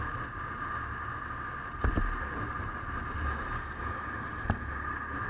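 Motorcycle riding along a road, heard through the bike-mounted camera's microphone: steady engine and wind noise with a constant high hum, two short knocks about two and a half seconds apart, then a sudden cut-off near the end.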